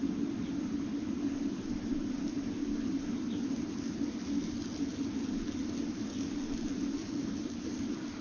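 Hot horseshoe pressed against a horse's hoof wall in hot fitting, the burning hoof horn sizzling and crackling as it is seared to seat the shoe. Under it a steady low hum, the loudest sound, which fades out near the end.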